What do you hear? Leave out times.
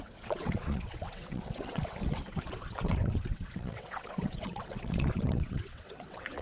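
Wind buffeting the microphone in uneven gusts, with water splashing and lapping around a kayak.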